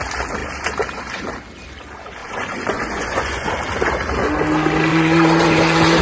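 A boxer dog swimming hard after a radio-controlled boat, the water splashing and churning around it. A steady low droning note comes in about four seconds in and holds.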